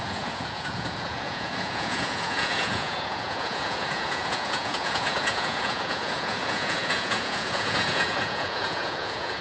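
Loaded freight train of tank cars rolling past on the nearest track: a steady noise of steel wheels on rail, with repeated clicks as the wheels cross the rail joints.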